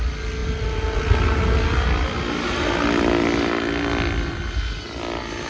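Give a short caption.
SAB Goblin Mavraken 800-size RC helicopter flying passes overhead.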